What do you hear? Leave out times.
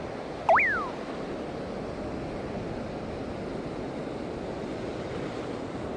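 Surf washing over the sandy shallows with wind buffeting the microphone, a steady rushing noise.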